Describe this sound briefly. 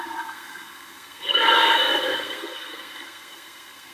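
A man breathing slowly and audibly while holding a yoga pose.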